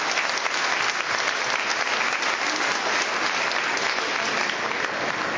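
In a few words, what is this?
crowd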